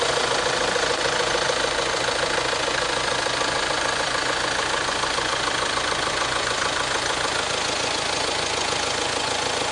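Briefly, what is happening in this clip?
Kia Sorento's CRDi 16-valve four-cylinder common-rail diesel engine idling steadily.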